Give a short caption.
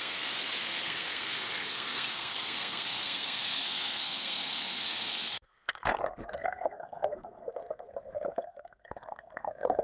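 Small stream cascade pouring over rock, a steady rushing of water.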